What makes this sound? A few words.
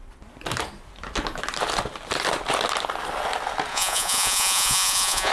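coffee beans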